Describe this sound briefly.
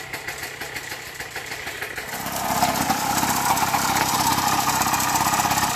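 Two-wheel walk-behind tractor's engine running as it pulls a plough through the soil to cut a planting furrow.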